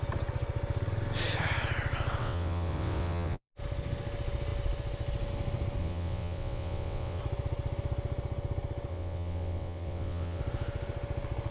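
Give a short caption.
KTM 390 Duke's single-cylinder engine running steadily as the motorcycle rides along. The sound is a continuous low drone with a faint steady whine, broken by two brief dropouts.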